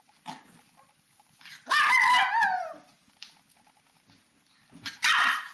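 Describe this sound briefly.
Papillons and a shih tzu 'talking' to each other.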